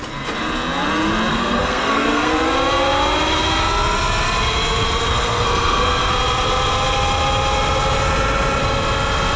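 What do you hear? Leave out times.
Talaria Sting R electric dirt bike's motor and chain drive whining under a steady low rush of wind.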